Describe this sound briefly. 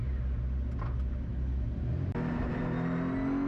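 Ligier JS P4 prototype's V6 engine heard from inside the cockpit.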